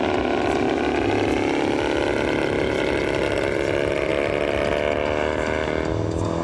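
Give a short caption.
ZDZ 180cc two-stroke petrol engine of a large radio-control aerobatic plane running in flight.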